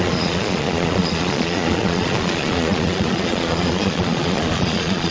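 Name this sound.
freight train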